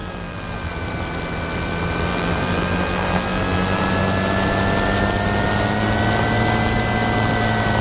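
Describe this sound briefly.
FPV aircraft's motor and propeller whining at a steady high throttle.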